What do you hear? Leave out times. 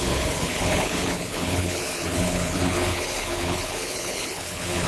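Pressure washer running, its motor and pump humming steadily while the water jet sprays against a car's body panel and wheel.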